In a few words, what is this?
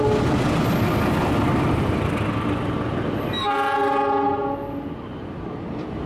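train horn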